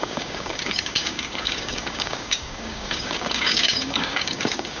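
Hi-Lift jack being pumped to drag a chained log: sharp metal clicks from the jack's climbing mechanism with the steel chain clinking, a loud click roughly every second and a half, the loudest about four seconds in.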